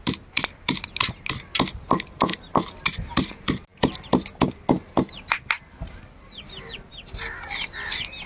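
Stone pestle pounding garlic cloves and cumin seeds in a granite stone mortar, sharp stone-on-stone knocks about three a second, coarsely crushing them. The pounding stops about six seconds in.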